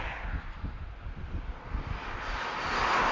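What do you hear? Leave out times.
Strong wind buffeting the microphone.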